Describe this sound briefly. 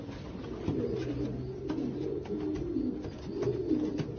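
Several domestic pigeons cooing at once in a small loft, a continuous overlapping rumble of low coos, broken by two brief cut-outs.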